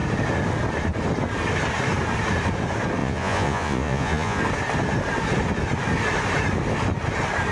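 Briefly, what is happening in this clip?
High-speed Jan Shatabdi Express behind a WAP-7 electric locomotive, passing close on the next track.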